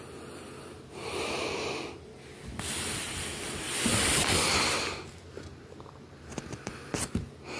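A person breathing close to the microphone: several breathy exhalations about a second long, the longest and loudest in the middle. A few sharp clicks come near the end.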